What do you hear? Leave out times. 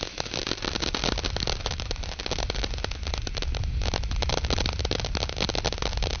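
Phantom Fireworks Dragon's Tears ground fountain burning, a hiss of spraying sparks with dense, rapid crackling.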